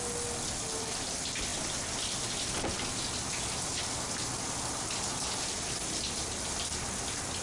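A shower running with a steady, even hiss of spraying water. One sharp knock comes about two and a half seconds in, and a few small clicks come near the end.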